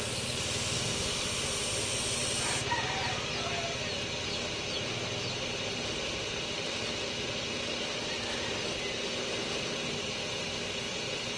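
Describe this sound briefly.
A small power tool's motor running steadily with a constant hiss.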